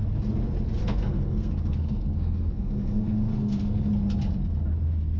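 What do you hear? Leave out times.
Rally car engine running at fairly steady, moderate revs, heard from inside the stripped-out cabin, with a few sharp ticks and rattles.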